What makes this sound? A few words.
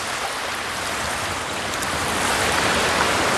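surf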